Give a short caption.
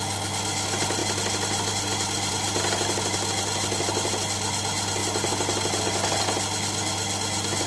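Watchmaker's lathe running steadily while a hand graver turns away the centre of a new fusee ratchet wheel.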